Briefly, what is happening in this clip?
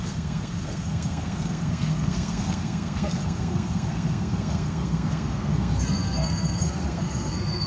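Steady low rumble of road traffic with indistinct voices in the background.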